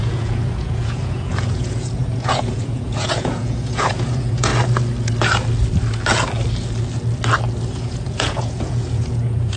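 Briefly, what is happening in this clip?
A spoon stirring and scraping through a pot of ground wild-pork burrito filling as shredded cheese is mixed in: irregular scrapes and clicks over a steady low hum.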